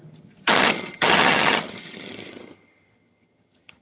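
Heckler & Koch G36 assault rifle (5.56 mm) firing two short bursts of automatic fire about a second in, the second a little longer, with an echo trailing off for about a second afterwards.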